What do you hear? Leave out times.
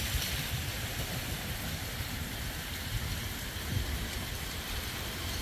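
A strong wind gust of about 45 mph buffeting a security camera's microphone: a heavy, uneven low rumble over a steady rushing hiss of wind through trees.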